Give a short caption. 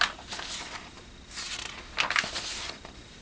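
Paper magazine pages being turned and the magazines handled by hand.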